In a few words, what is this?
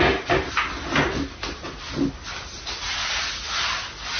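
mop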